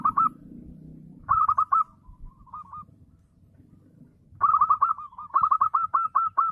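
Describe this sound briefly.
Local zebra dove (perkutut) cooing in full voice.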